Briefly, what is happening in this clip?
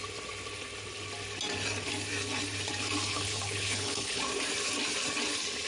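Onion-garlic and spice masala sizzling in mustard oil in an aluminium pressure cooker while a steel ladle stirs it, with occasional sharp clicks of the ladle against the pot.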